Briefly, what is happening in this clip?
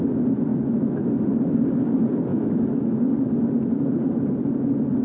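Steady low drone of a car being driven at an even road speed: engine and tyre noise.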